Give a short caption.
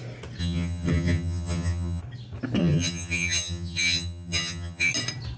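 Eating rice by hand from a glass plate.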